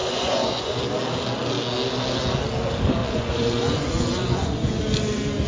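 A pack of racing dirt karts' small two-stroke engines buzzing together as they lap the track, several engine pitches overlapping and drifting up and down.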